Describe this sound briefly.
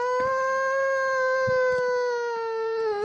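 A child imitating a siren with his voice.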